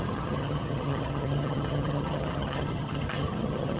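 Bamboo train (norry) running along rough rails: a steady rumble of its small engine and steel wheels, with two sharp clacks about half a second apart near the end as the wheels cross a rail joint.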